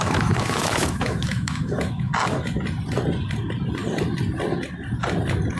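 Wind buffeting a phone microphone, a steady low rumble with louder gusts about a second in and again near halfway. Scattered knocks and rattles run through it as a manual wheelchair rolls over asphalt.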